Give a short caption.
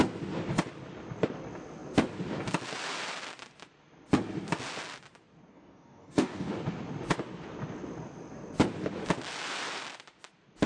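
A 500-gram consumer fireworks cake firing its shots one after another.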